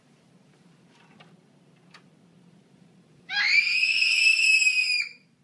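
A child's single high-pitched scream of fright, rising sharply at its start and then held for nearly two seconds. A short knock follows shortly after.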